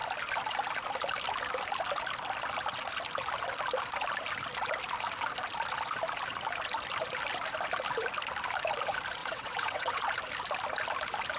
乾溪, 埔里鎮成功里 - River scarce flow
Stream, River scarce flow
Zoom H2n MS+XY
Puli Township, Nantou County, Taiwan, 26 April 2016